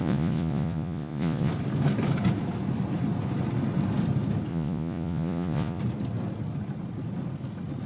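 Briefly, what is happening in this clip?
Car engine and tyre noise heard from inside the cabin while driving, fading steadily as the car slows almost to a stop. A few sharp clicks come along the way.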